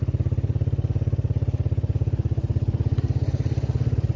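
A vehicle engine running steadily with a fast, even throb, heard from on board while travelling along a dirt road.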